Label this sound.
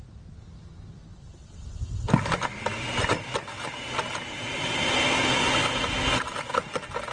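blender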